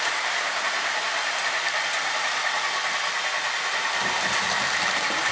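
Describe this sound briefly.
HO-scale model train running along the layout's track, its wheels clicking over the rail joints.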